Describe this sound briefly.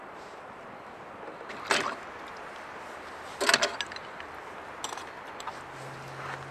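Metal utensils knocking and scraping against a nonstick frying pan as it is cleaned out.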